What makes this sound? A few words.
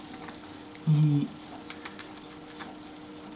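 voice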